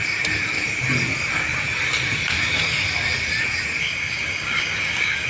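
Night insects, likely crickets, trilling steadily and high-pitched, with one sharp click about two and a half seconds in.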